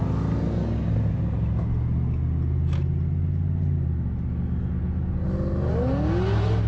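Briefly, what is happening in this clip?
Whipple-supercharged V8 of a 2011 Camaro SS running, first heard idling with the hood open.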